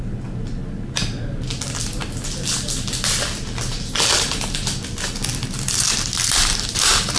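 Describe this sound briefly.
Hockey card packs being opened and sorted by hand.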